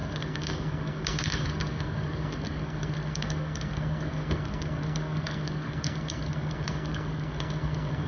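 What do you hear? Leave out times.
Scattered small clicks and taps as a string wick is dipped into melted wax in a tin can and handled.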